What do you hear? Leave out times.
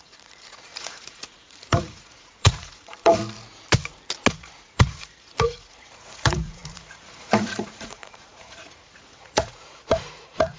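Silky Nata machete chopping into green sapling wood to point stakes.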